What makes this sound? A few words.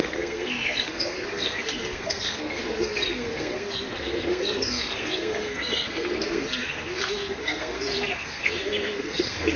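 pigeon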